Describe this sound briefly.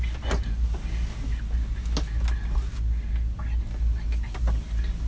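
Scattered light clicks and knocks of craft supplies being handled and set down on a table, over a steady low hum.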